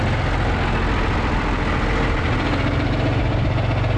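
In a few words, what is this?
tractor engine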